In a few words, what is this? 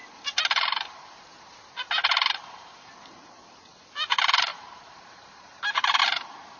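bird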